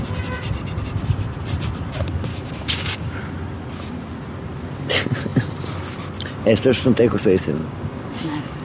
Kosancicev venac, Belgrade - Crtac (Artist)
14 June 2011, 15:23